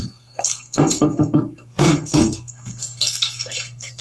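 A balut duck egg's shell being cracked and picked open by hand at its rounded end: a few sharp cracks about one and two seconds in, with small crackles of shell between.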